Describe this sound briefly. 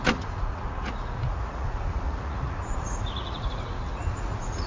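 Outdoor street ambience.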